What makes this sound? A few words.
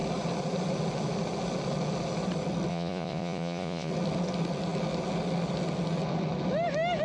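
wind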